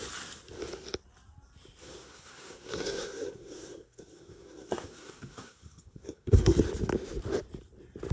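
Irregular rustling and handling noises as things are picked up and moved, with a louder spell of rubbing and bumping about six seconds in.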